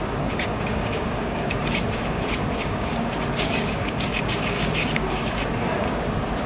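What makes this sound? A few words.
palette knife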